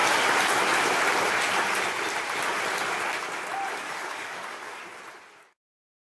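Theatre audience applauding, the clapping steadily dying away over about five seconds and then cutting off abruptly.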